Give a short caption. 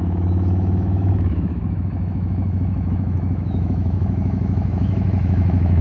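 Harley-Davidson Softail's V-twin engine running as the motorcycle rides up, getting louder as it approaches.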